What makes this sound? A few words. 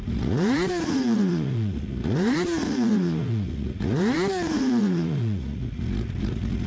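motorcycle exhaust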